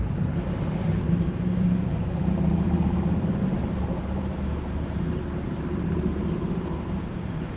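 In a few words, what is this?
locomotive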